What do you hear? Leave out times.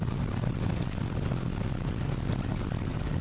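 Steady low rumble of a car driving, heard from inside the cabin: engine and tyre-on-road noise.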